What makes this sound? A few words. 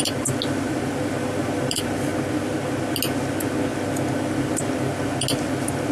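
computer mouse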